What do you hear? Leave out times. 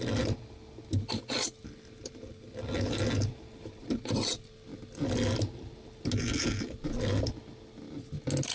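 Electric drill running steadily while a twist bit cuts through a brass plate.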